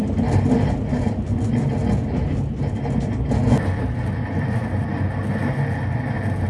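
Kuroshio limited express train running along the rails, a steady low rumble of the wheels and motors heard from inside the passenger car.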